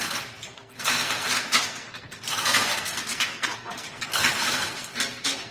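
Manual chain hoist being hauled hand over hand, lifting a heavy load: the chain rattles and clinks through the hoist in a pull about once a second.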